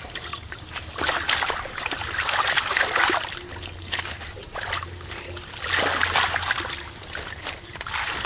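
Shallow water splashing and trickling as hands rummage through a push net and lift dripping weed out of it, in irregular splashes every second or so.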